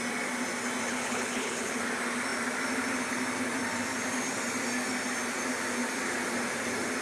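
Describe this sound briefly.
Electric marble grinding and polishing machine running steadily, its abrasive pad grinding wet marble: a constant motor hum under a grinding hiss.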